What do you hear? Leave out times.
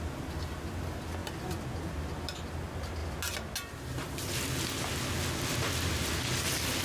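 Potato pancakes frying on a steel flat-top griddle, with a metal spatula scraping and knocking sharply on the plate a few times.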